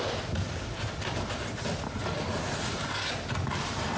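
Grasscloth wallpaper off-cut being peeled away from a double-cut seam: a short rustle of the paper-backed grasscloth at the start, then faint scattered rustles and small clicks as the waste strip is worked free.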